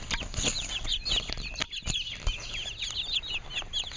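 A flock of young barred rock chickens, a couple of months old, peeping with many short high calls, one after another. A single sharp click comes a little under two seconds in.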